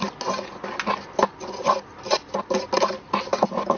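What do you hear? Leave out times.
A metal spoon stirring dry cocoa, sugar and flour in a stainless steel saucepan, with quick scraping and clinking against the pot's sides.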